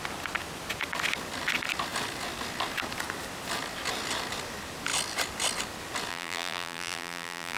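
Close handling noise: a run of sharp clicks and knocks over the first three seconds, then a few softer scuffing sounds about five seconds in, with no motor running.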